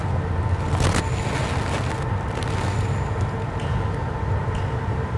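Motorcycle engines running amid street traffic, a steady low rumble, with a brief burst of noise about a second in.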